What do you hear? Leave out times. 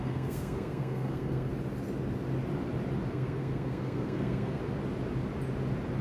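New York City subway trains in an underground station: a steady low hum and rumble of the trains.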